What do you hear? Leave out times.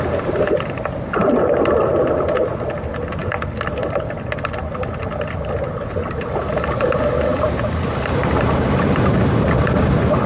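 Underwater sound picked up by a submerged camera: a muffled wash of water noise with a steady hum and many scattered clicks and crackles.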